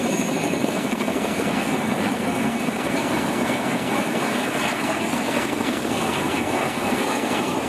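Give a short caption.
Mil Mi-2 helicopter hovering low, its twin turboshaft engines and rotor running steadily: a loud rushing noise with a high, steady whine over it.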